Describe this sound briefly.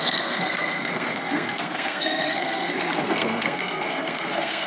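Battery-powered toy ATV's electric motor whining steadily as it drives.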